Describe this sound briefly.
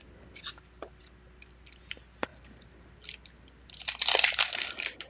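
A 1991 Fleer basketball card pack being torn open by hand.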